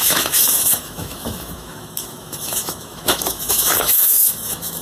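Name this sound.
record sleeve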